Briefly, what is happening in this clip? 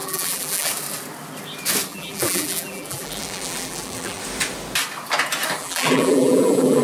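Runs of rapid sharp clicks and crackles from a pepper grinder seasoning a raw chicken breast.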